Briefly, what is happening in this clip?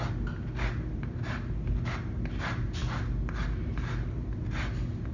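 Lemon zest being scraped off with a rasp grater.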